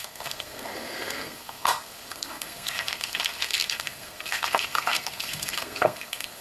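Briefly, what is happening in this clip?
Fingernails clicking and picking at a taped plastic gashapon capsule as it is pried open: irregular sharp clicks.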